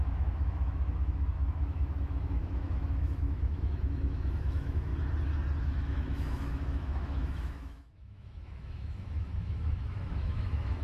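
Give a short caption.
Freight train passing.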